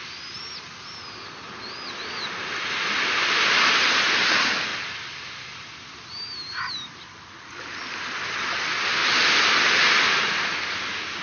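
Small sea waves washing ashore in slow swells of hiss, about one every six seconds. A bird gives short, high chirping calls several times near the start and once in the middle.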